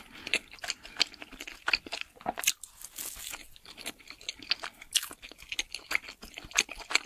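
Close-miked eating of a soft, cream-filled doughnut: biting and chewing with a dense run of wet mouth clicks and crackles, cutting off abruptly near the end.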